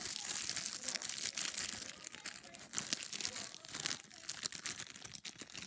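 Very sticky slime being handled and dropped into a cardboard box: a dense, irregular run of small crackling, crinkly clicks.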